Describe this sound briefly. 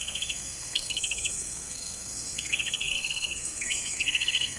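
Steady high-pitched chorus of crickets and cicadas.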